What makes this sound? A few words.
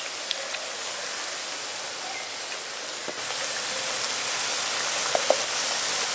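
deep frying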